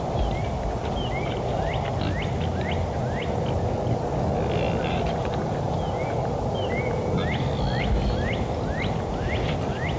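A songbird sings a run of short, slurred, rising whistled notes, two or three a second, over a steady low background noise. There is a brief rustle near the end.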